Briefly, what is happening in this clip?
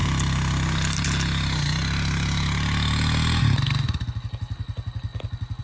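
ATV (quad bike) engine running.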